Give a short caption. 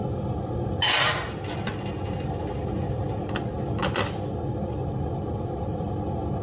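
Kitchen utensils handled over a steady background hum.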